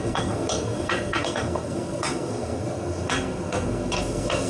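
Kitchen knife tapping and scraping chopped garlic, ginger and onion off a small bowl into a stainless steel wok: about a dozen irregular, sharp metallic clinks and taps.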